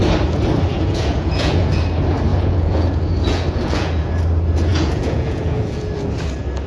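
V3A-93M articulated tram running along street track, heard from inside: a steady rumble of wheels on rails with scattered clicks and a low hum that is strongest mid-way, easing off slightly near the end.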